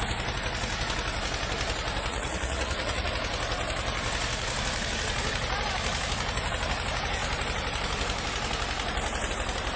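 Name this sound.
tractor engine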